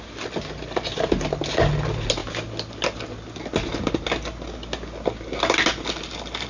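Hands handling small cardboard boxes of baseball cards: scattered light clicks and rustling of cardboard, with a sharp snap about one and a half seconds in and a short flurry of rustling around five and a half seconds in.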